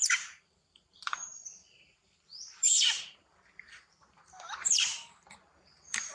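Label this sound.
animal calls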